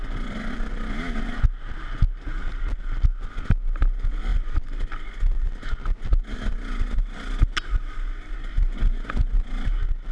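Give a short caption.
KTM 150 SX two-stroke dirt bike engine running hard, its pitch rising and falling as the throttle is worked. Short knocks and rattles come from the bike bouncing over the rough trail, with a constant low rumble of wind buffeting the microphone.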